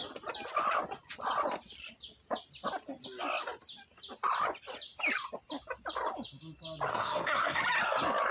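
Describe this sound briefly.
Backyard chickens clucking as they crowd in to feed.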